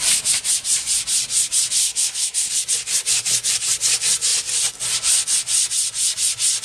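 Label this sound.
scraping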